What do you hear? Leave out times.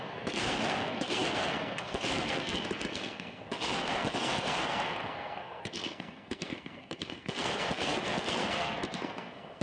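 Fab Fireworks Twisted Tails firework firing.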